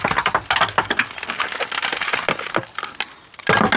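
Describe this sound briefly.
Hammer and chisel breaking old concrete flashing off the edge of corrugated roof panels.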